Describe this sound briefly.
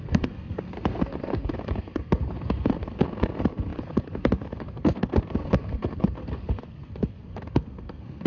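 Aerial fireworks display: a rapid, unbroken barrage of shell bursts, sharp bangs and crackling.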